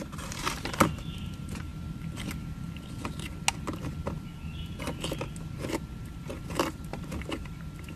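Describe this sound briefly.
Young sulcata tortoises biting and crunching pieces of raw carrot.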